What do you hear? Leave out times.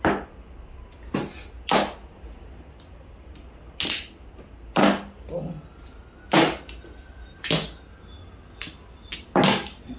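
Mahjong tiles clacking as players draw, rack and discard them.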